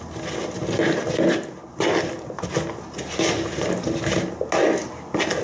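A utensil stirring a mayonnaise-dressed radish and spring onion salad in a plastic bowl, scraping and clicking against the bowl in irregular strokes.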